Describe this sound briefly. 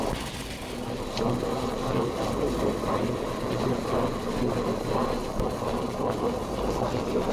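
Steady, fairly quiet engine and road noise inside a moving vehicle's cabin. A few faint clicks sound over it.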